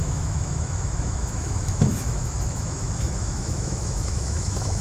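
Insects chirring steadily in a high, even band over a low steady rumble, with one faint short knock about two seconds in.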